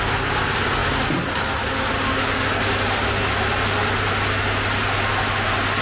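Steady mechanical drone of bakery equipment: a low hum under a constant noisy rush, with one sharp knock about a second in.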